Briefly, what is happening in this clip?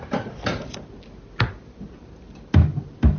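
Scattered clinks, taps and knocks of painting supplies being handled on a hard tabletop.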